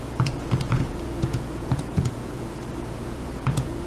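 Calculator buttons being pressed: an irregular run of short, sharp key clicks with a pause of about a second in the middle, as figures are keyed in to add up a total.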